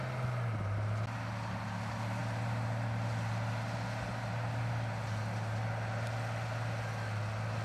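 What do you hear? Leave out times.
Heavy diesel engine of road-construction machinery running steadily, with a low drone.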